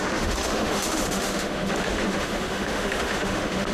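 Mountain bike rolling over a loose gravel road: the tyres crunch on stones and the bike rattles, with small clicks scattered through. Under it runs a steady buzz, typical of the rear hub's freewheel ratchet while coasting.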